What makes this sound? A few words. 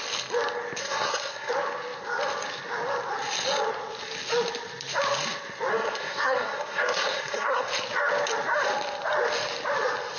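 dog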